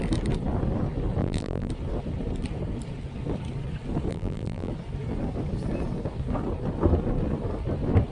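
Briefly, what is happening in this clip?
Wind rushing over the microphone of a camera on a moving bicycle.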